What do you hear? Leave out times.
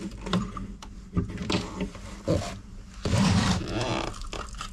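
Scattered clicks, taps and knocks of a screwdriver and hands working on a turntable's metal chassis as its motor is unscrewed and taken out, with a few louder knocks and scrapes as the deck is handled.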